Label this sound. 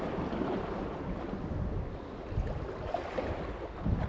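waves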